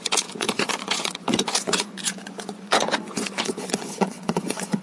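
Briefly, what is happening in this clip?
Green card stock being worked by hand on an envelope punch board: scored, folded and creased.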